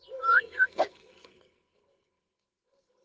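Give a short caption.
Playing puppies giving scattered short high-pitched yips, among them a quick run of about seven in a row, mixed with sharp clicks and knocks.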